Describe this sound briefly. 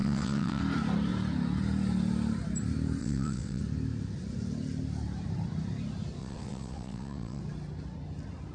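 A motor vehicle passing close on the street.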